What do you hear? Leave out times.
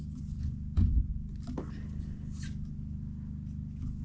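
Plumbing work on a 12-volt water pressure pump.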